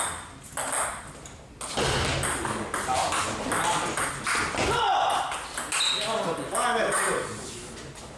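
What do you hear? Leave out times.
Table tennis rallies: the ball clicking sharply against the bats and the table in quick runs of hits, with short breaks between points.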